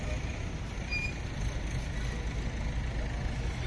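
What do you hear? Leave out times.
Heavy diesel engine of a truck or crane running steadily with a low rumble.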